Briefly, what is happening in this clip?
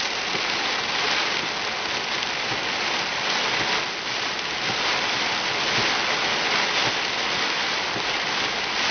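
Heavy wind-driven rain coming straight at the microphone: a steady, dense hiss of rainfall.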